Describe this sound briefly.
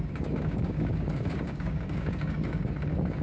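Vehicle driving slowly off-road through grass and brush.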